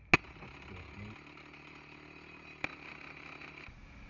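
Electric demolition hammer running steadily as it breaks into rock. There is a sharp click about a third of a second in, the loudest moment, and a smaller knock near the end.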